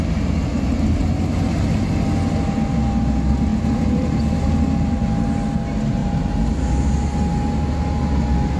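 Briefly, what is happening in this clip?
Dongfeng vacuum sweeper truck running in operation: its engine and suction fan make a steady, heavy low drone.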